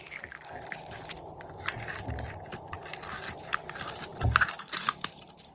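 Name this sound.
slime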